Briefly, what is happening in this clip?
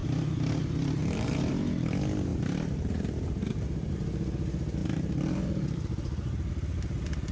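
Dirt bike engine running and revving up and down at varying speed, with scattered knocks and scrapes.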